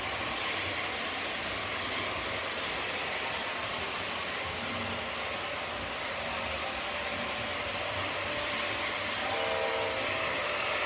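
O scale model trains running on the layout track, a steady rumble of motors and wheels. It grows a little louder about nine and a half seconds in as a train passes close, with a brief horn tone at that moment.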